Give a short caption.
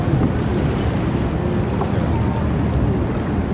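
Steady low rumble and hum of riverside city ambience, with no distinct event standing out.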